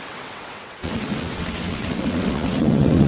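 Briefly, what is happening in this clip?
Steady rain falling.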